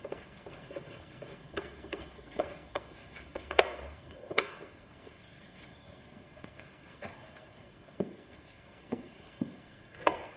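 Irregular clicks, taps and knocks of a screwdriver and gloved hands on a hard plastic air filter housing as it is fastened back in place, with a few sharper knocks about three and a half, four and a half and ten seconds in.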